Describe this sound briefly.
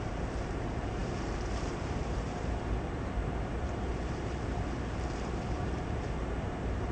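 Steady wind on the microphone over a low, constant machinery hum with a faint steady tone, typical of a ship's deck.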